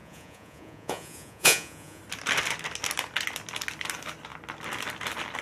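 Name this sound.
flour bag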